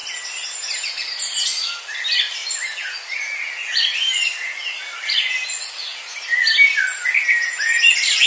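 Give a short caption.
Many small birds chirping and trilling in quick, overlapping calls, mixed with the rustle and crunch of bamboo leaves as a giant panda eats.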